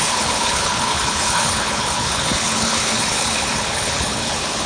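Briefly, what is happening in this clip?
American Airlines jet airliner's engines running at low thrust as it taxis, a steady whine over a rumble.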